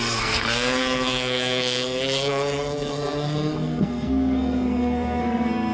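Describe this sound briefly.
Several small minimoto racing engines revving high, their pitch climbing as the bikes accelerate and dropping as they brake and pass by, with more than one engine heard at once.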